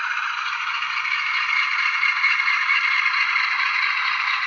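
ESU LokSound 5 decoder in an Atlas HO-scale GE B23-7 model playing the diesel engine sound at throttle notch four through the model's small speaker: a steady, thin rattling chug with no bass.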